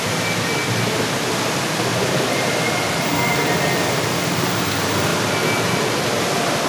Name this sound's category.
Soundscapes > Indoors